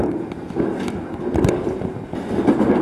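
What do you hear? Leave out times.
A caver's gear and suit knocking, clanking and scraping against the rock while moving through a narrow cave shaft, with rustling close to the microphone. The knocks are irregular and come in clusters.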